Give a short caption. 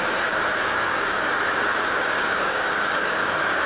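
Handheld hair dryer blowing steadily as it dries wet hair: a constant rush of air and motor noise.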